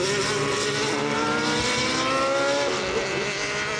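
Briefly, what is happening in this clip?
1991 Osella Fondmetal Formula 1 car's Ford Cosworth V8 accelerating hard.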